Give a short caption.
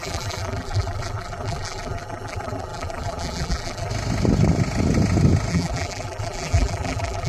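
ISEKI farm tractor's diesel engine idling steadily.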